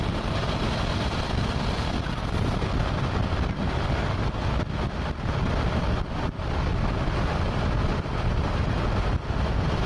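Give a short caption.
Rabtech-turbocharged engine pulling while the vehicle drives along the road, heard from a hood-mounted camera with heavy road and wind noise.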